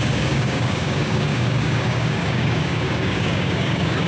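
Steady low rumble of street traffic and engines.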